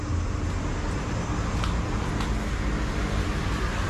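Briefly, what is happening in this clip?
Road traffic noise: a steady rumble of passing vehicles.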